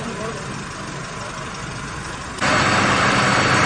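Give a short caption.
Outdoor roadside sound of vehicle engines and road traffic, with indistinct voices in the background.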